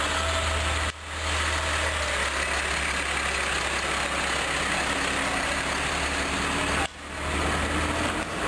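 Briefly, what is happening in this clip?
Heavy dump truck's engine running low and steady as it rolls slowly past, under a constant rushing noise, with a few brief dips in the sound.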